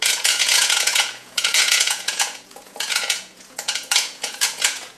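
Chocolate chips shaken out of a plastic packet into a glass mixing bowl of cookie dough, the packet crinkling and the chips rattling in several short bursts.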